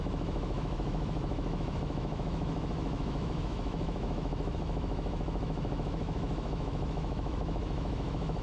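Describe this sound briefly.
Helicopter engine and rotor running with a loud, steady drone.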